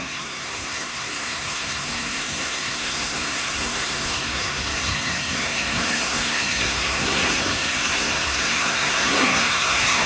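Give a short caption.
Peppercorn A1 steam locomotive No. 60163 Tornado passing close by with its coaches, steam hissing and growing louder.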